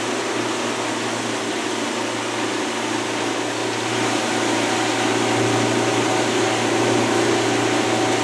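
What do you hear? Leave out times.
Boat motor running steadily at speed on an aluminium skiff.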